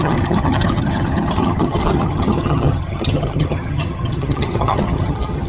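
Hard plastic ride-on toy wheels rolling over brick pavers: a continuous low rumble with scattered clicks and knocks.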